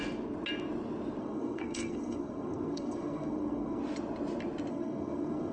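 Light hammer taps and clinks of a hot forged steel bar on a steel anvil, a handful of separate strikes each with a short metallic ring, the two clearest near the start. A steady low hum runs underneath.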